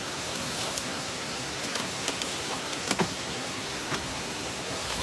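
Tyres of an Ezgo TXT 48V electric golf cart rolling over dry leaves and twigs, with irregular crackles and snaps over a steady hiss; no motor whine stands out.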